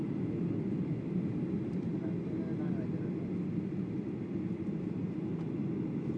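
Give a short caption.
Steady low rumble of an airliner cabin, jet engines and airflow, heard from a window seat during final approach and landing; the level stays even throughout.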